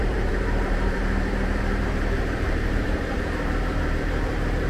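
Diesel railcar idling at a station platform, a steady engine hum that holds unchanged.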